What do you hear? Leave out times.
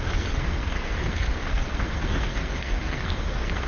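Kayak paddle strokes.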